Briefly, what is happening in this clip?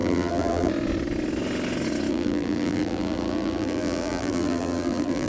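Two-stroke engine of a Derbi Senda fitted with a Stage6 88cc cylinder kit, running under way with a steady note.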